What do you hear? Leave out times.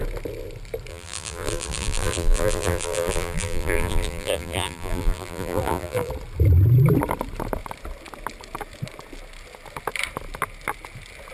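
Underwater sound picked up by a freediver's camera.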